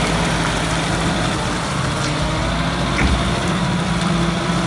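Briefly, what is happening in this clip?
Diesel engine of a JCB Teletruk TLT35D 4x4 telescopic forklift running as the machine drives around.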